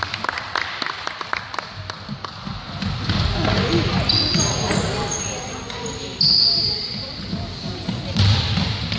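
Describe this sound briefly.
Basketball being dribbled on a hardwood gym floor.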